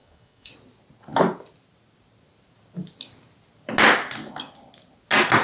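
A few faint, isolated clicks, then two sharp knocks about three and a half and five seconds in: small metal nail-art tools, a dotting tool and a detail brush, being set down and picked up on a hard table.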